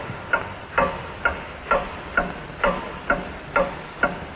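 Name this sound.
clock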